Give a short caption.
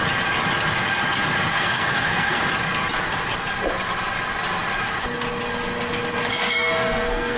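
Bakery kitchen work: scattered knocks and clatter of utensils and metal baking trays, the loudest as a tray is handled at the deck oven.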